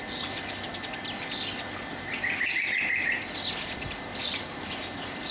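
Small birds chirping in short high calls, with a louder quick run of about six notes in the middle over a faint steady background hiss.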